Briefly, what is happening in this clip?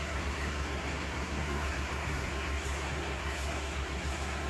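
Ford 3610 tractor's three-cylinder diesel engine running steadily under load while pulling a heavily loaded sugarcane trolley, with a deep, fast, even pulsing exhaust beat.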